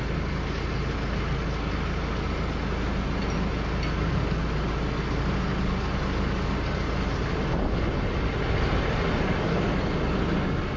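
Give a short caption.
A heavy engine running steadily.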